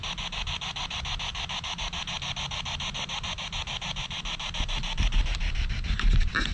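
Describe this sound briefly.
SP7 spirit box scanning through radio channels: a steady hiss of static, chopped rapidly as it sweeps.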